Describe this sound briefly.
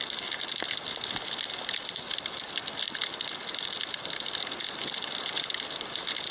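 Coral reef crackle heard underwater: a dense, steady crackling of countless tiny clicks, the typical sound of snapping shrimp colonies on the reef.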